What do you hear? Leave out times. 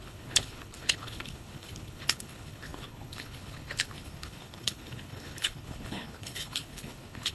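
Close-up biting and chewing on a small roasted bird, with sharp irregular crunches as the small bones and crisp skin break.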